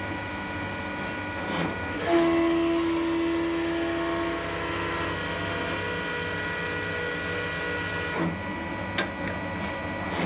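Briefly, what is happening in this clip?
Hempel HH5 automatic wood-turning lathe running, its cutters working a spinning wooden blank, with a steady machine whine.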